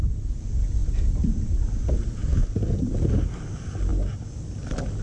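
Wind buffeting the camera's microphone: a steady low rumble, with faint voices in the background.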